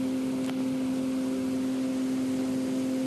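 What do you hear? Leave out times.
A loud, steady hum at one low pitch.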